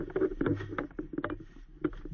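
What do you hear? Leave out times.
Medical gear being handled in a bag and compartment.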